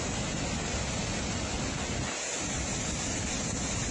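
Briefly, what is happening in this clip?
Mountain stream in spate after heavy rain, its muddy floodwater rushing and churning over boulders and rubble in a loud, steady torrent.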